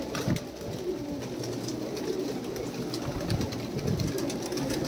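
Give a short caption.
A flock of domestic pigeons cooing, many birds calling over one another in a steady, overlapping murmur, with scattered sharp clicks.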